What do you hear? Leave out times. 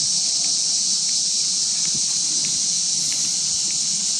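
A steady, high-pitched chorus of insects droning in the riverside trees. Scattered faint clicks and knocks come from the fishing rod and spinning reel being handled.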